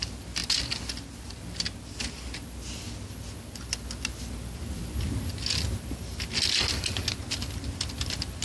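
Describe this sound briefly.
Irregular light plastic clicks and rattles from a Lego Technic toy gun being handled and turned in the hand.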